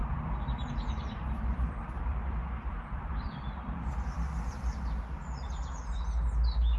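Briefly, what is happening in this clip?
Small birds chirping repeatedly in short high calls over a low steady rumble.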